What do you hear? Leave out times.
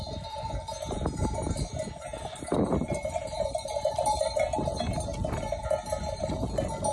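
Bells on a walking flock of sheep jangling continuously, over a low, irregular rumbling noise.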